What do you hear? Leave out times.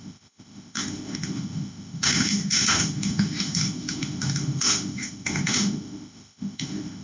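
Side cutters snipping the thin wires off a model locomotive's DC circuit board: several short, sharp snips.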